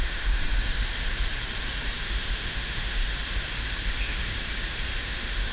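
Steady rushing of a shallow river running over stones, with a low wind rumble on the microphone.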